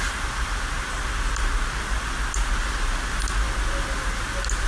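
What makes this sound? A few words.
clicks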